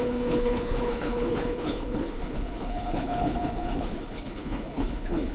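R142A subway car running on the rails, heard with its air conditioning off: a steady rumble with scattered clicks, under electric motor whine whose tones shift, one fading about halfway through as a higher one comes in.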